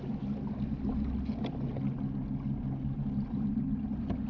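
Kayak running under a Newport Vessels NK-180S brushless electric motor: a steady low hum with water rushing along the hull and small splashes.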